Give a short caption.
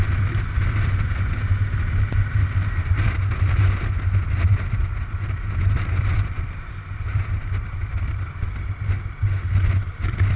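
Cruiser motorcycle's engine running steadily while riding along a road, a low, even engine note with road noise.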